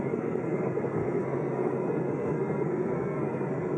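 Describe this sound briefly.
Steady Boeing 777-200 cabin noise heard from a window seat near the engine: the GE90 turbofan and the rush of air over the fuselage during the descent on approach, with faint steady whine tones.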